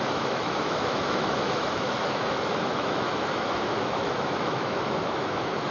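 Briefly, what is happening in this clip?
Ocean surf breaking and washing on a beach.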